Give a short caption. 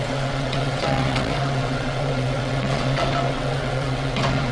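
Steady low hum of the oven running.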